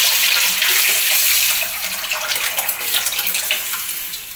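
Tamarind water pouring in a stream into a kadai of sautéed onions and tomatoes, splashing into the pan; the pour is heaviest at first and thins to a trickle toward the end.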